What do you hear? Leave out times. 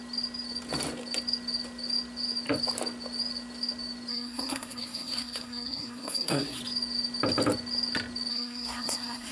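A cricket chirps in a steady high trill over a low steady hum.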